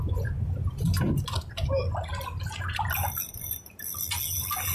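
Water splashing and lapping against a boat's hull, over a steady low rumble.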